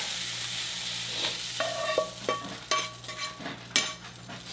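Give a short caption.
Beef frying in a pan: a steady sizzle that starts suddenly and slowly dies down.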